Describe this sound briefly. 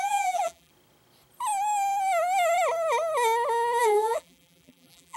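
Italian greyhound crying loudly: three long, high, wavering whine-howls, each sliding down in pitch, with short pauses between them.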